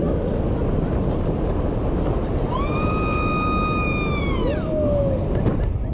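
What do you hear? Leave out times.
Heavy wind rush buffeting the microphone of a KMG Speed fairground ride as the arm swings the car through the air.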